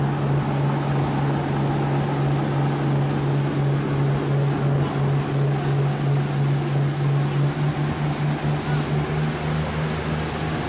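Motorboat engine running at speed: a steady low hum over a rush of water and wind, starting abruptly just after the start and wavering in pitch and level over the last few seconds.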